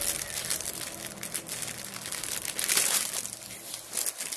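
Clear plastic packaging crinkling as it is handled, in uneven bursts of crackle.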